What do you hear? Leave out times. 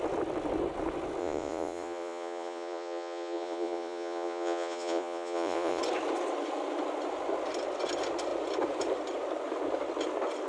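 JCB backhoe loader's diesel engine running as its front loader bucket scoops up broken stone slabs.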